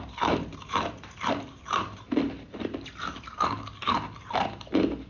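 Clear ice cubes being crunched between the teeth, chewed in a steady rhythm of about two crunches a second.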